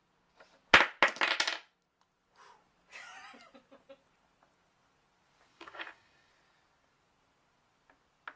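Dominoes clattering: a loud burst of rapid clacks about half a second in, then a few lighter clicks and clatters as dominoes are handled and set on a stacked tower.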